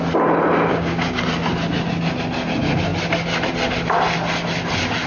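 Hand sanding of bare wooden bench slats with a sanding block: quick, rhythmic back-and-forth scratchy strokes. One louder, longer scrape comes about half a second in, and a sharp scrape just after four seconds.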